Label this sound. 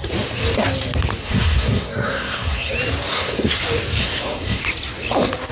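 birds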